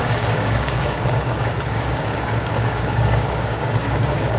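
Mustard-sauce hilsa simmering in an open wok over a lit gas burner: a steady hiss over a low hum.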